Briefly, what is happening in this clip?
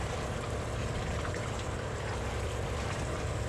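Fishing boat's engine running steadily at low revs, a constant low drone with a fixed hum, over light wind and water noise.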